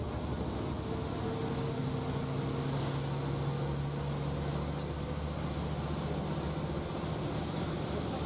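Inside a moving bus: the diesel engine's steady low drone mixed with road noise.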